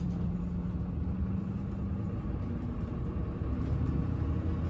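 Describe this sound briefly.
Irisbus Agora Line city bus with Voith automatic gearbox, heard from inside the cabin.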